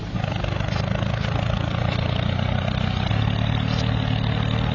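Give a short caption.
A tractor engine sound runs steadily with a low, even drone.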